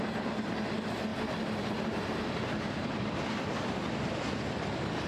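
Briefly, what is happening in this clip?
Freight cars of a mixed freight train (tank cars, boxcars and hoppers) rolling past: a steady, loud rumble of steel wheels on the rails, with a constant low hum under it.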